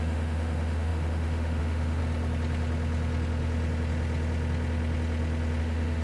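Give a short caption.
Takeuchi TCR50 tracked dumper's diesel engine running at a steady idle, an even low hum with no change in speed.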